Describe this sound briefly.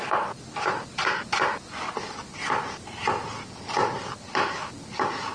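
Kitchen knife chopping vegetables and garlic cloves on a wooden cutting board.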